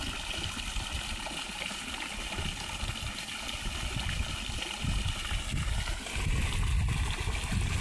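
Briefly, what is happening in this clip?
Water spouting from a pipe and splashing into a small pond: a steady trickling splash.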